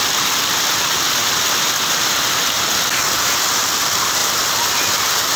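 Water pouring steadily over a low concrete weir and rushing across the shallow slab below it: a continuous, even rushing noise.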